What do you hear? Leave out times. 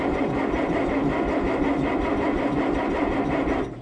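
Starter on a 1957 Allis-Chalmers IB tractor being tried.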